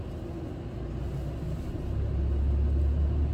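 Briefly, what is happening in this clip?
Interior running noise of a Mitsubishi Fuso Aerostar city bus under way: a steady diesel engine hum with road and tyre rumble.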